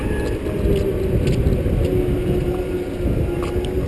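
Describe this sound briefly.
Segway personal transporter in motion.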